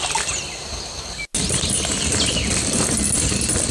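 Small wheeled cart pulled along a wooden boardwalk, its wheels clattering over the planks in a rapid, uneven clip-clop that starts abruptly about one and a half seconds in. Birds chirp faintly.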